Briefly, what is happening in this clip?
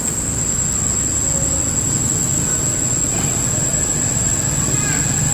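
Insects droning in the forest, one steady high-pitched tone that never breaks, over a low background rumble with a few faint clicks.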